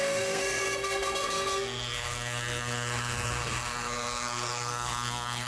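Trucks driving past sounding their air horns: long held horn tones over engine rumble, changing to a lower set of tones about one and a half seconds in.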